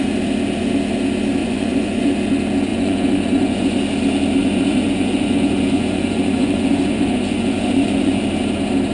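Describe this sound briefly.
Wood lathe running steadily, a constant motor hum, while sandpaper is held against the spinning workpiece.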